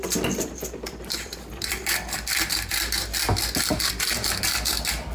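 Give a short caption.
Metal utensil knocking and clinking against a skillet while soup is stirred.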